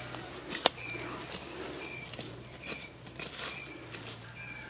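A knife striking into the leaf litter and soil at the base of a bamboo clump, one sharp knock about a second in and a few lighter clicks, while a forest bird gives short, high calls about once a second.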